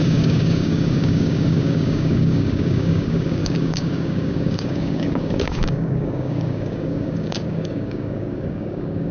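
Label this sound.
vehicle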